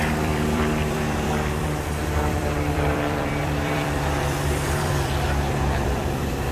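Race-convoy cars and a motorbike passing on a wet road, their tyres hissing, under the steady drone of an aircraft overhead.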